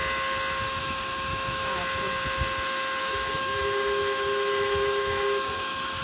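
Small CNC router spindle whining steadily as its engraving bit mills copper-clad PCB board, with a constant high hiss of cutting. A lower tone joins for about two seconds past the middle.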